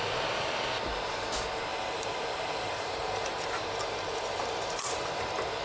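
Kingroon 3D printer running: a steady low whir from its fans, with faint steady tones over it. One sharp click comes about four and a half seconds in.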